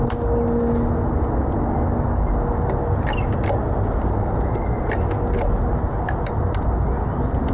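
30-ton hydraulic jack being pumped slowly by hand to close a homemade hose crimper's die onto a hydraulic hose fitting: scattered light metallic clicks over a steady low background hiss.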